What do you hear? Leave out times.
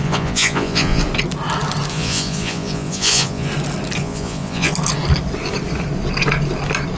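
Close chewing and biting of Chicago-style pizza crust: a string of small crisp, wet mouth clicks.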